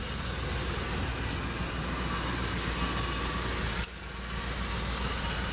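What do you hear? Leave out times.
The 1990 Dodge Ram 150's 5.2-litre V8 gasoline engine idling steadily, heard from the open engine bay.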